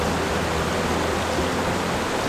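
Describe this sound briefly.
Rushing water of a rocky stream's rapids and cascading waterfall: a steady, even white-water noise, quite noisy.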